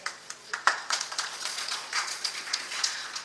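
Scattered audience applause: many separate hand claps that start just after the speaker stops and grow denser about half a second in.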